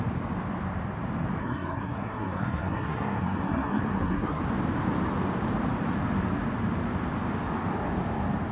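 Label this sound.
ambient noise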